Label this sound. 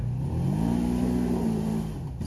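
UTV engine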